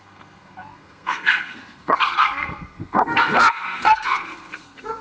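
Small dogs barking: a quick run of sharp barks starting about a second in, loudest a little past the middle, then stopping.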